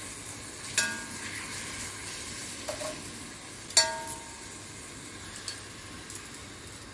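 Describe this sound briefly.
Beef cheeks searing in oil in a cast-iron pot, a steady sizzle throughout.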